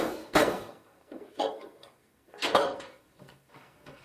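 Nail gun firing nails into a curved OSB ceiling arch: three sharp shots in quick succession, then two fainter shots about a second apart.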